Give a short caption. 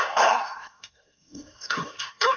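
Metal spoon scraping and clinking against an aluminium cooking pot while masala is stirred and fried.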